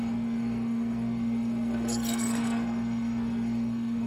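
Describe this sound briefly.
Rollback tow truck running with a steady, even hum.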